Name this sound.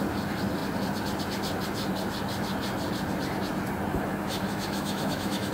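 paintbrush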